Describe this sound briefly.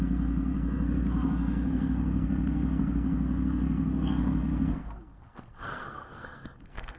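Motorcycle engine idling steadily close by, its pitch unchanging.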